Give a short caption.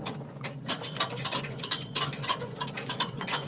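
A horse-drawn cart rolling along a rough dirt road: continuous clattering and rattling of the cart frame and harness, mixed with the horse's hoofbeats.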